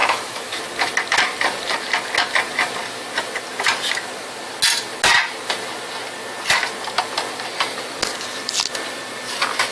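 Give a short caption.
Screws being worked out of the LCD monitor's metal chassis and its circuit boards being handled: irregular sharp clicks and metallic taps, some in quick runs.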